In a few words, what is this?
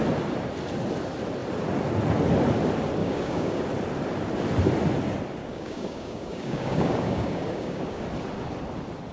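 ocean waves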